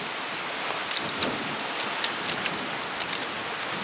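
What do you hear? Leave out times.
Dry branches and brushwood rustling and crackling, with many small twig snaps, as they are handled and piled onto a log shelter.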